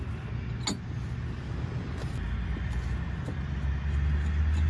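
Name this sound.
steering wheel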